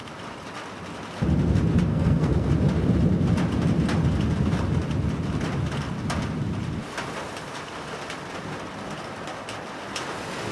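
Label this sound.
thunder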